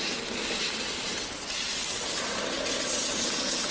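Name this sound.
spray foam can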